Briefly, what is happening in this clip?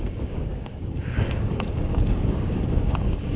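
Wind rumbling on the microphone of a mountain bike riding down a dirt singletrack.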